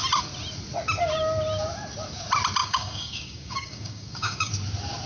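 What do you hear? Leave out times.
Purple swamphen calling as a trap lure.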